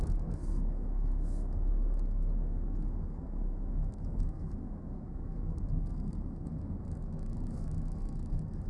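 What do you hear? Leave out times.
Car cabin noise while driving in town traffic: steady low engine and road rumble heard from inside the car, with tyres running on a wet road.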